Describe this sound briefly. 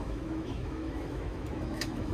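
Inside a Tri-Rail commuter train with Hyundai Rotem bi-level coaches: the steady rumble and rattle of the moving train, with scattered sharp clicks and knocks.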